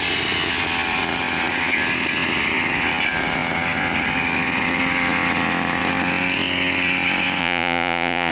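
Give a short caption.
Kawasaki TG25 two-stroke brushcutter running at high throttle, its metal blade cutting through weeds.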